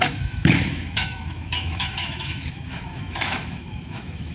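A sharp snap with a low thud about half a second in as a traditional bow is shot, followed by several lighter clicks and knocks of bows and arrows being handled.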